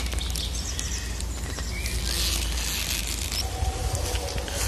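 Deciduous-forest ambience: faint birdsong over a steady low rumble.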